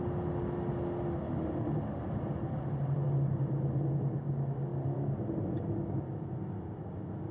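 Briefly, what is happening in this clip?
2022 Camaro SS 1LE's LT1 6.2-litre V8 running hard at track speed, heard from inside the cabin.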